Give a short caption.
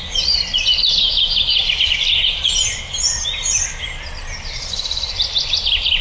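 Small songbirds singing.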